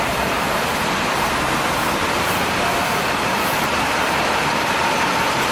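Steady city traffic noise: an even roar with a low rumble underneath.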